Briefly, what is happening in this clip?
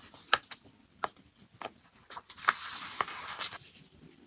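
Glossy sticker sheet being handled and small stickers peeled off their backing.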